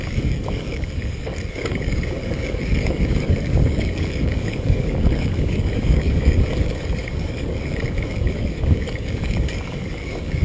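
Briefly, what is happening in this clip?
Wind buffeting the microphone of a chest-mounted action camera during a fast bicycle ride, over a steady, uneven low rumble from tyres and frame on a bumpy dirt trail.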